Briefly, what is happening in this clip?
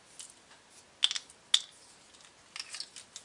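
A plastic storage stick made of pop-bottle sections, holding small parts, handled and turned in the hand: irregular clicks, rattles and short scrapes of plastic.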